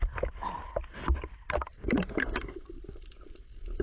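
Seawater splashing and sloshing against a camera held at the surface in choppy waves, in many irregular sharp splashes over a low rumble, dying down briefly shortly before the end.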